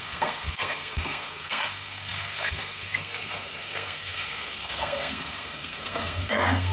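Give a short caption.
Steel bowls, plates and utensils clinking and knocking as they are handled.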